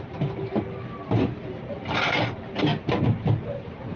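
Crockery being handled on a kitchen counter: a string of separate knocks and clatters, with a longer scraping sound about two seconds in.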